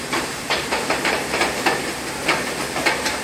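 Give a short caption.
Industrial work noise during a heat exchanger extraction.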